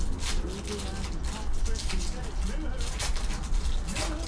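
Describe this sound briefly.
Foil trading-card packs crinkling as they are handled, and a pack wrapper being torn open: a run of sharp crackling rustles.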